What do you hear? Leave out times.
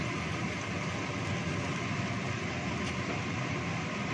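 Steady low rumble of a gas stove burner heating a wok of chicken simmering in spiced broth.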